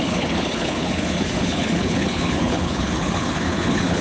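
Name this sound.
combine harvester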